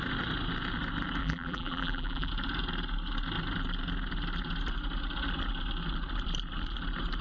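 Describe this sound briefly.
Motorcycle riding on the road, its engine running under a steady, loud rush of wind over the microphone.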